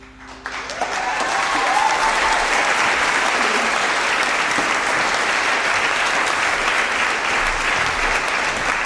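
Audience applause breaking out about half a second in, just after the jazz big band's final chord dies away, then clapping steadily at the end of the piece.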